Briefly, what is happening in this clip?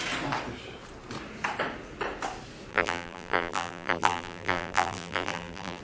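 Table tennis rally.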